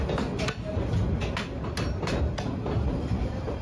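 Butchers' cleavers chopping beef on wooden log blocks, about six sharp knocks at an uneven pace. Under them runs the low rumble of a passing train.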